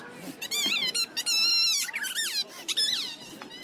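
A run of high-pitched squeaks and chirps, rising and falling in pitch, starting about half a second in and stopping about three seconds in, with a longer wavering squeal in the middle.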